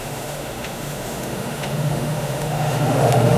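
A low, steady hum that grows gradually louder over the second half, with a few faint ticks from a small plastic bag of acrylic drills being handled.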